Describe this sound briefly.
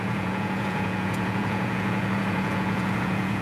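Valtra T174 tractor's six-cylinder diesel engine heard from inside the cab, running steadily at a constant pitch under load while pulling a five-furrow reversible plough.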